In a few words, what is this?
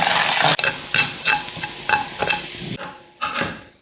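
frying eggs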